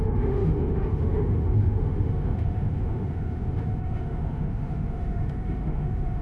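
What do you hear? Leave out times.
Hyderabad Metro Rail electric train running along the elevated track, heard inside the carriage as a steady low rumble.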